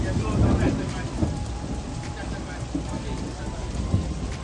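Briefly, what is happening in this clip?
Heavy rain pouring down in a thunderstorm, with thunder rumbling under the steady hiss of the rain.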